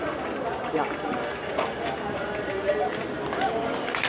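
Low murmur of spectators talking, with scattered faint voices and no single sound standing out.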